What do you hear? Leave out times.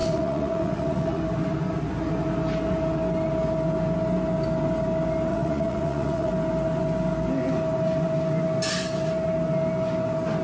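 Steady hum of running commercial kitchen equipment, with a high steady tone over a lower drone.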